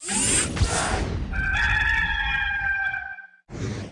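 Graphics intro sound: a whoosh with a hit, then a rooster crowing in one long call, ending shortly before a second whoosh.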